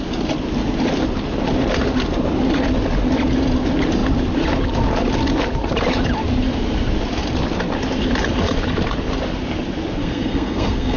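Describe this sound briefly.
1994 Specialized Stumpjumper FSR rolling fast down a dirt trail, heard from the bike itself: a steady tyre rumble on the dirt with occasional sharp clacks and rattles from the frame and drivetrain over bumps.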